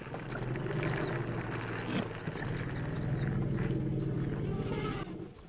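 African elephants giving low, drawn-out rumbles that fade out near the end, with a few faint bird chirps above.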